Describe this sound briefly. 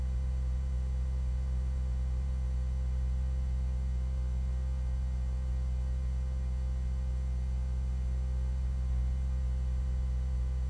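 A steady, unchanging low hum with no other events, like an electrical mains hum.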